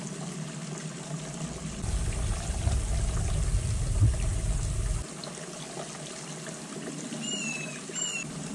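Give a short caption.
Small stacked-stone garden fountain trickling steadily, with a few short bird chirps.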